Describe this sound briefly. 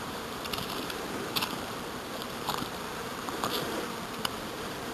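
Honey bees buzzing in flight around the hives, a steady wavering hum, with scattered sharp clicks that are the loudest moments.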